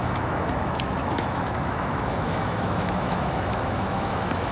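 Steady low outdoor background rumble with a few faint clicks and one sharper knock about one and a half seconds in.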